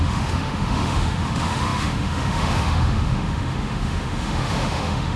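Car driving slowly along a snow-covered street, a steady low rumble of road noise heard inside the cabin; the noise changes slightly near the end.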